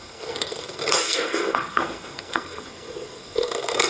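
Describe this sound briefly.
Scissors snipping through scrapbook paper, a series of irregular sharp snips mixed with the rustle of the sheet as the excess paper is trimmed along pencil marks.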